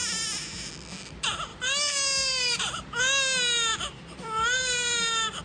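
Newborn baby crying: a short cry, then three loud wails of about a second each with short breaths between.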